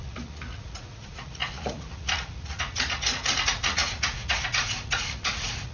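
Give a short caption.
Light metal clicks and ticks as a CVT planetary gear drum is turned back and forth and pressed into the transmission case by hand, its teeth catching on the mating parts.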